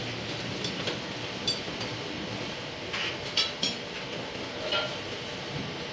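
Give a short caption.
A powered plate-rolling machine runs with a steady rumble as its rollers bend a steel sheet into a drum shell, with scattered light metallic clinks from the sheet on the rollers.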